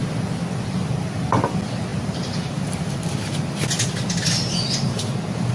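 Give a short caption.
Steady low room hum.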